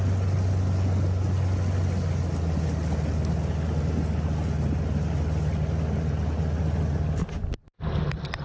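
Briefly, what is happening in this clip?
A small boat's motor running steadily under way, with wind and water noise.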